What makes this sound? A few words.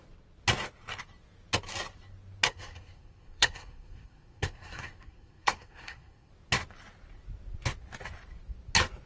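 shovel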